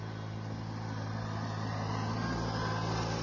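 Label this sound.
tractor engine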